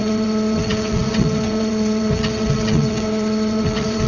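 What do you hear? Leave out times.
Mazak CNC lathe running its cutting cycle: a steady hum of several constant tones from the spindle and drives, with irregular light ticks and knocks as a threading tool makes repeated passes over a spinning aluminium workpiece to cut a knurl.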